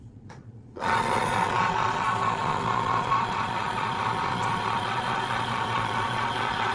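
Oster FPSTCN2000 electric can opener's motor running, turning the can while its cutter goes around the lid. It starts about half a second in, runs steadily for about six seconds, and stops with a sharp click near the end.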